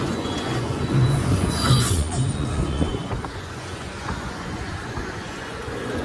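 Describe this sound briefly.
Traffic noise heard from a moving motorcycle in city traffic.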